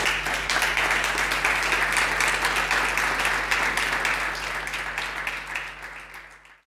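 Audience applauding, a dense patter of many hands clapping that tapers off and then cuts to silence near the end.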